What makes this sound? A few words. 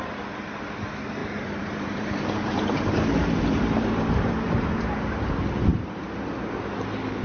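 vehicle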